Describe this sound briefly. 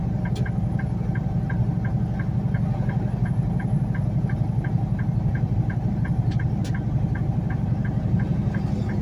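Semi truck's diesel engine droning steadily inside the cab while pulling a loaded trailer up a mountain grade at about 35 mph.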